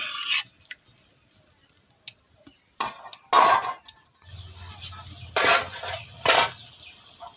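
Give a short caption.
Fried masala sizzling in a hot metal karahi after water has been added, with a steel spatula stirring and scraping the pan.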